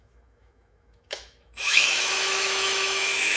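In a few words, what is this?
angle grinder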